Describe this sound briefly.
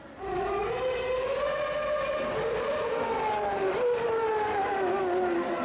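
Red Bull RB7 Formula One car's 2.4-litre Renault V8 revving hard, its pitch sweeping up and down as the car accelerates and lifts.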